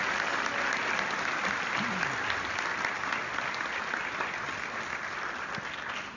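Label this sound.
applause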